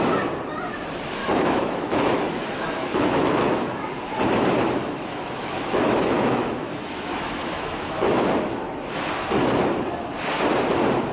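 Fireworks going off in a rapid series: about a dozen bangs, roughly one a second and sometimes two close together, each trailing off before the next.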